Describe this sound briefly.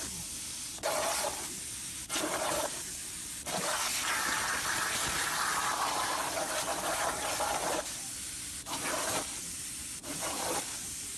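CNC plasma cutter torch cutting steel plate over a water table: a loud, rushing hiss of the arc and cutting air.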